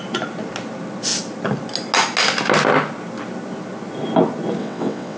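Metal clicks and clinks of a bottle opener prying the crown cap off a glass beer bottle, the sharpest cluster about two seconds in. One glassy knock about four seconds in.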